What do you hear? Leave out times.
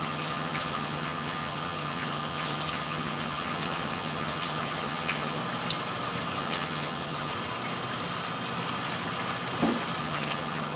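Kitchen tap running steadily onto a sink heaped with small green lemons being washed by hand, with a few light knocks.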